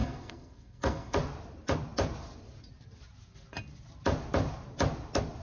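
Heavy meat cleaver chopping roast meat on a thick round wooden chopping block: about nine sharp chops, several in quick pairs.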